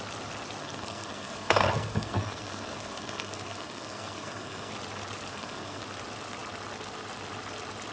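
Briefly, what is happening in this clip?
Shredded cabbage and meat sizzling in a steel pot with a steady hiss, while a wooden spoon stirs and knocks against the pot several times.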